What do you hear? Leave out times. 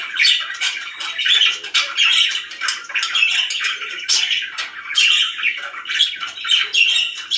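Several pet budgerigars chattering and chirping without pause, a dense stream of short overlapping calls.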